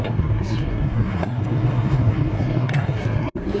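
Steady low road and engine rumble inside a moving pickup's cab. It cuts off suddenly about three and a half seconds in.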